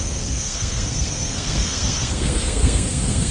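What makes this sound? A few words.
wind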